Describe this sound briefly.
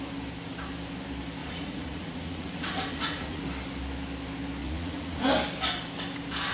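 Scattered metallic clinks and knocks from gym equipment under a steady fan hum, as a dumbbell-weighted set of hanging knee raises is done on ab straps.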